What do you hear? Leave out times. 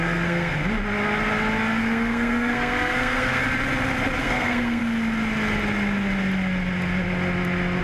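The Ford Cosworth DFV V8 of a Lotus 91 Formula One car, heard onboard at racing speed. Its note rises and falls several times as it speeds up and slows, with a couple of sudden steps in pitch.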